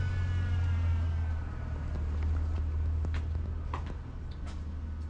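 Road vehicle running close by: a steady low engine rumble, with a whine that slowly falls in pitch and fades out about one and a half seconds in, as from a vehicle moving away. Scattered light clicks.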